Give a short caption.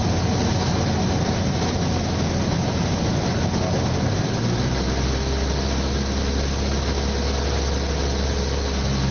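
Cessna 172's piston engine and propeller running steadily, heard from inside the cockpit with a rush of airflow noise on final approach.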